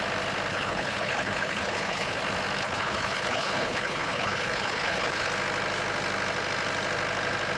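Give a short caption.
IH McCormick 276 tractor's diesel engine running steadily under load as it pulls a two-furrow mounted plough.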